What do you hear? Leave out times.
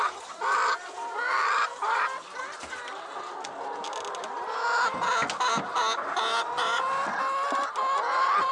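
A flock of laying hens clucking and squawking continuously, with scattered clicks and knocks.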